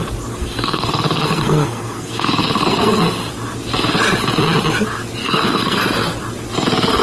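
Small dog growling with a tennis ball held in its mouth, five short rumbling bursts on successive breaths: possessive over its ball.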